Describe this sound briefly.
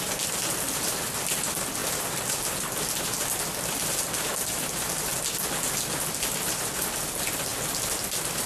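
Rain falling on plastic: a steady hiss of rain with many sharp, separate ticks of drops striking the plastic.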